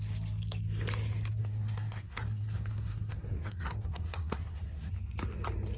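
Round silicone mold being flexed and peeled off a cured epoxy resin tray: faint scattered crackles and ticks as the silicone releases, over a steady low hum.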